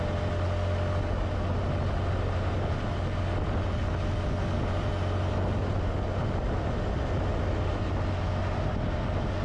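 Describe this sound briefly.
Motorcycle engine running steadily at cruising speed, with wind rushing over the microphone.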